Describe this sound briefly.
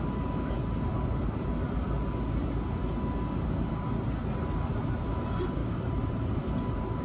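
Airbus A320neo in flight, heard inside the cabin from a seat over the wing: a steady, unchanging rumble of engine and airflow, with a thin steady tone above it.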